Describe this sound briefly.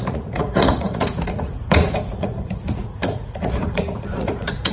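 Steel parts of an AXA quick-change tool post being handled and fitted on the lathe's compound.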